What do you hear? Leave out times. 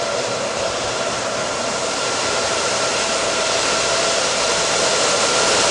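Steady rushing air noise from rows of cryptocurrency-mining machines' cooling fans and large exhaust fans, with a faint hum at two pitches.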